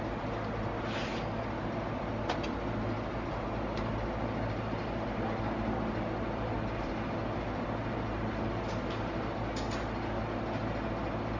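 Steady droning background noise with a low hum, with a few light clicks and taps from handling the tablet.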